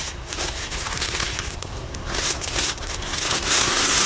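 Aluminium foil crinkling in several bursts as it is folded and pressed shut around pieces of fish, loudest near the end.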